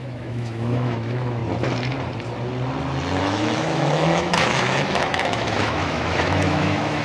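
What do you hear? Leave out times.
Rally car engines revving hard on a stage, their pitch climbing and dropping again and again through gear changes, with tyre squeal and skidding.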